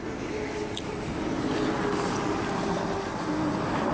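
Road vehicle noise, engine and tyres, growing steadily louder as a vehicle approaches, with a single small click about a second in.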